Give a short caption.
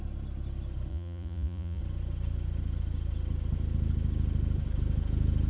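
Ford Fiesta ST's turbocharged four-cylinder engine heard at its twin exhaust tips just after starting.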